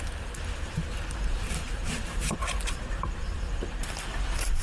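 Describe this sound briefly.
Low wind rumble on the microphone, with scattered light clicks and knocks.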